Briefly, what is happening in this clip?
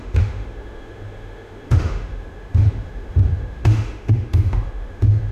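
Plastic pail lid being handled and pressed back down onto a white plastic bucket by hand.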